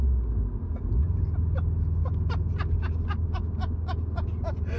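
Subaru WRX STI's turbocharged flat-four engine droning low inside the cabin just after a shift into fourth gear, its note changing about a second in. Rhythmic laughter runs over it from about one and a half seconds in.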